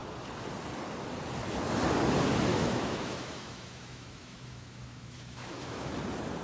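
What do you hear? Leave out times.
Sea surf: small waves breaking and washing up a sandy shore.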